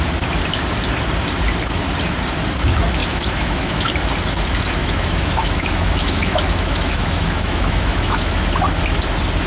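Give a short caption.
Winter rain falling: an even hiss of rain with scattered sharp drips landing close by, over a steady low rumble.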